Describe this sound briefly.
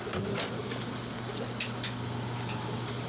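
Kitchen work sounds.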